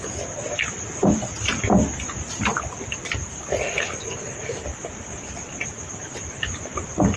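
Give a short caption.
Steady high-pitched chirring of crickets, with scattered soft eating noises from people eating rice with their hands out of steel bowls.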